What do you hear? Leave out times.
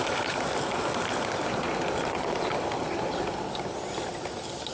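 Two live-steam G scale locomotives hissing steam as they haul a goods train.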